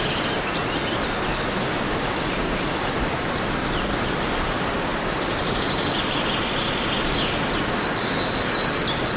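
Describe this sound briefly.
Nature ambience.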